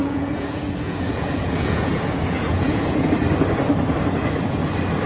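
Passenger train's coaches running past a level crossing, a continuous rumble with wheels clattering over the rails. The locomotive's horn holds one steady note that stops about half a second in.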